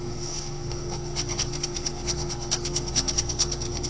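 Scratch-off lottery ticket being scratched, a run of quick short strokes starting about one and a half seconds in.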